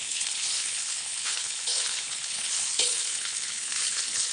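Beef and toasted grated coconut sizzling in a wok as a metal spatula stirs it, with a few short scrapes of the spatula on the pan about two and three seconds in. The mixture is being stir-fried until the oil dries and the meat and coconut come together.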